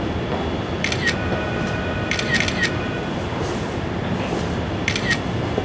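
A few faint, sharp clicks in small groups over a near-silent room: a pair, then three, then another pair.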